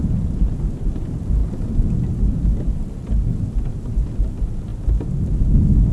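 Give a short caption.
Thunderstorm ambience.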